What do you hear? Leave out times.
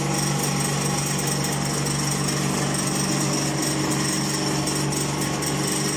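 Three-roll pipe bending roller, driven by a small electric motor through a worm gearbox, running steadily as its rolls curl a steel tube into a ring.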